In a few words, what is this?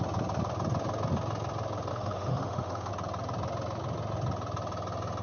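tractor engine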